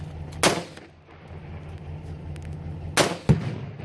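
Two rifle shots about two and a half seconds apart. The second hits a Tannerite binary exploding target, which goes off a fraction of a second later with a louder, deeper boom.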